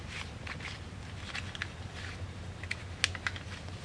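Foil laminate pouch crinkling faintly as it is slid over a walnut leaf: irregular soft crackles, the sharpest about three seconds in.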